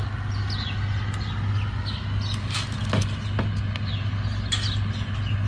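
House sparrows chirping over and over in short high notes above a steady low hum, with a sharp click about two and a half seconds in.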